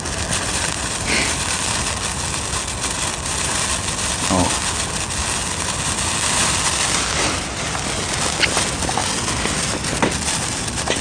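A lit sparkler fizzing and crackling steadily, with a few sharp clicks, the loudest about nine seconds in.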